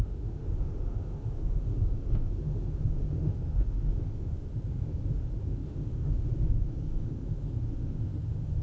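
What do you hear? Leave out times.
Low, steady rumble of a car driving along a street, with a few faint clicks.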